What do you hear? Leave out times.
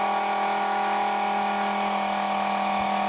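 Hyundai Robex excavator's on-board electric refuelling pump running steadily with a constant hum and whine, drawing diesel up the hose from a can into the tank.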